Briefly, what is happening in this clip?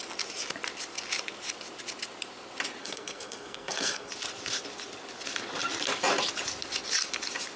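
Paper crinkling and rustling as fingers fold, roll and press creases into a folded paper model, in short irregular crackles with small pauses between them.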